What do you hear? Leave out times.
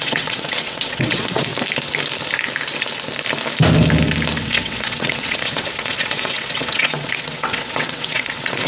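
Breaded onion rings frying in hot oil in a pan: a steady sizzle with many small pops and crackles of spattering oil.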